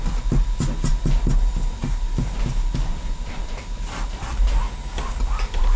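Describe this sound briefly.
Paintbrush scrubbing acrylic paint onto a stretched canvas, in runs of quick, scratchy strokes. A faint steady tone sits underneath.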